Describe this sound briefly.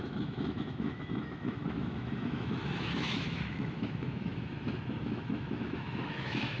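Steady rumble of vehicles on the move, the car carrying the camera and the motorcycles in the procession ahead.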